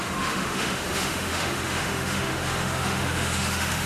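SY-class 2-8-2 steam locomotive working a loaded coal train: exhaust beats about three a second, fading after about a second into a steady low rumble of the moving train.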